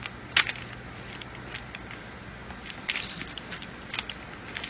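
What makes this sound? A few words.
kitten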